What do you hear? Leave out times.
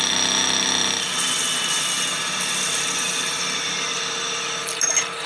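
Metal lathe running with a steady hum while it turns and drills small gland nuts for a steam pump.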